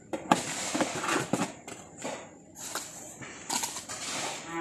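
Scattered light knocks and scrapes, then near the end a cow starts a long, steady moo.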